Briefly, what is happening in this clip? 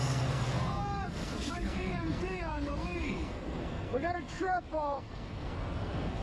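Diesel locomotive of a Norfolk Southern intermodal freight train approaching.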